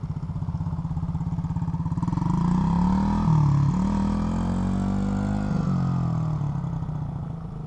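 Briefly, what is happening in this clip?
SSR Motorsports 110cc pit bike's single-cylinder four-stroke engine running as the bike is ridden around.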